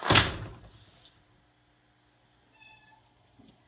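A loud thump about a third of a second in, then a brief, faint meow from a domestic cat about three seconds in.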